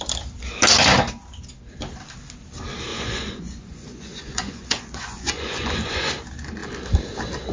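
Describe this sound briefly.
Scattered faint clicks and scrapes of hands handling wires and small parts at a repair bench.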